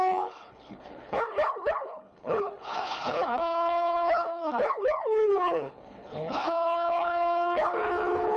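A trumpet plays three long held notes. A dog howls along between and over them, its howls sliding up and down in pitch.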